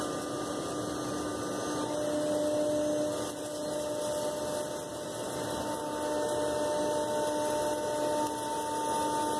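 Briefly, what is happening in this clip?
Komo VR510 Mach 1 CNC router's spindle running and its bit milling a sheet: a steady whine over the noise of cutting, with a few tones dropping in and out as the cut goes on.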